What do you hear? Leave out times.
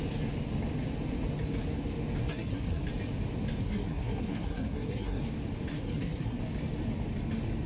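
Passenger coaches of an express train rolling past on the tracks, a steady low rumble with faint wheel clicks.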